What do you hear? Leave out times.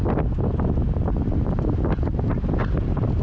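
Wind buffeting the microphone of a bike-mounted camera on a moving road bike: a loud, steady, deep rumble with many small ticks and knocks through it.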